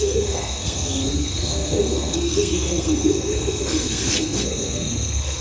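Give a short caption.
Crickets chirring in a steady, high, unbroken drone over a low hum.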